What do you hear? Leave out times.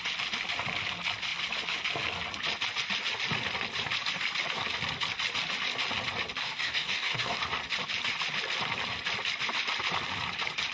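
Water falling from a spout onto a small wooden water wheel and splashing into a pond, a steady splashing and trickling.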